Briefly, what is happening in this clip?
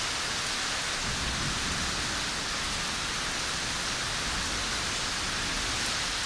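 Steady rain in a thunderstorm.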